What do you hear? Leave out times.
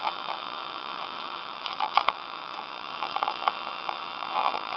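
Rapid, irregular clicking and rattling of a computer mouse being handled on a desk, over a steady hiss.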